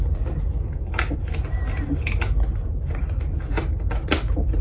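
Plastic disc cases and packaging being handled: scattered light clicks and rustles.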